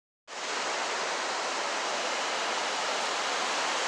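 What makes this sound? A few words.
waterfall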